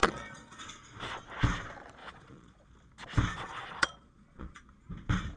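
Firefighter's metal pike pole striking hard about half a dozen times at irregular intervals, with clanging and breaking crashes, typical of breaking out glass to ventilate a burning building.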